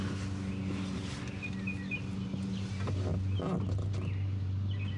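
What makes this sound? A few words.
motor hum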